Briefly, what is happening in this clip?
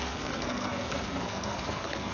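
Water from a small decorative rock-style fountain pouring steadily from its spout and splashing onto the rocks and into the basin, with a faint steady hum underneath.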